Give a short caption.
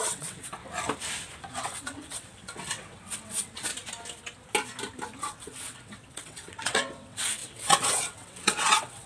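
A metal spoon scraping and clinking against a metal bowl as dog food is dished out, and food plates clattering on a tiled floor as puppies eat from them.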